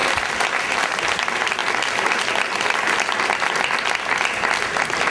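Crowd applauding: many hands clapping steadily and densely.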